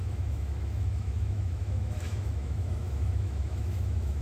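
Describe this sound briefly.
Diesel train's engine running with a steady low rumble that slowly grows louder, with a few faint sharp clicks.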